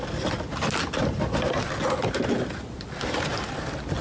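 A Funko Pop cardboard window box handled and turned over on a table: faint scattered taps, scrapes and rustles, with a cluster of small knocks between about a half and one and a half seconds in.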